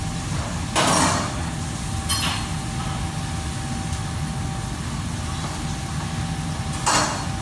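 Kitchen clatter: metal pots, bowls and utensils knocking together three times, about half a second in, shortly after, and near the end. Under it runs a steady low rumble of kitchen machinery with a faint thin whine.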